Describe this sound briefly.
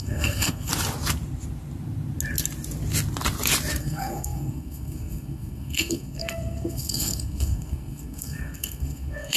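Scissors snipping purple snap pea pods off the vine: several short snips.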